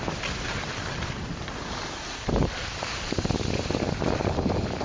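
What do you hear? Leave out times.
Wind buffeting a handheld camera's microphone while skiing downhill, over the hiss and scrape of skis sliding on packed snow.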